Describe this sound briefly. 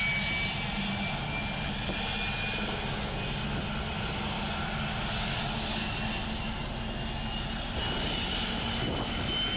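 RAF Puma helicopter's twin turbine engines running, with a steady low rumble under a high whine that climbs slowly and steadily in pitch, as the turbines speed up.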